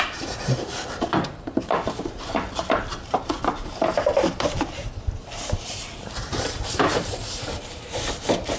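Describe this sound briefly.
A detail brush scrubbing around plastic covers, hoses and parts in a car's engine bay: quiet, irregular scratching strokes with light taps as the brush bumps the parts.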